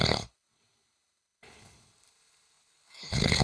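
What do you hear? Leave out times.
A person snoring in a steady rhythm.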